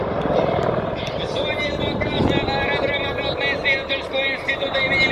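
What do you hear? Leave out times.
Spectators' voices and chatter.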